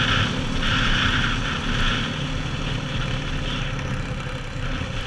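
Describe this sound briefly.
KTM supermoto's single-cylinder engine running under way, heard from an onboard camera with wind rushing over the microphone.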